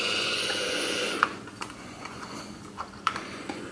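Small electric motor inside a Revue Cockpit Sound 800 Super 8 movie camera whirring steadily, stopping with a sharp click about one and a half seconds in. A few small clicks of switches and handling follow.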